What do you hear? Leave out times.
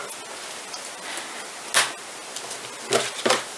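Scattered handling noises on a tabletop: soft rustles and small clicks.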